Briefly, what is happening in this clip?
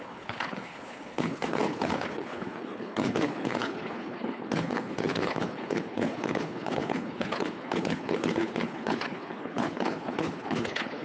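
Aerial fireworks going off in a string of sharp bangs.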